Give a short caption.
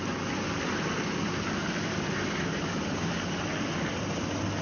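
Portable drum concrete mixer's engine running steadily under load, a constant droning hum as the drum turns with a batch of concrete.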